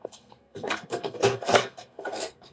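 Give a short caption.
Makeup items and their containers being handled and rummaged through: a string of short rustles and light knocks in several bunches, with brief pauses between.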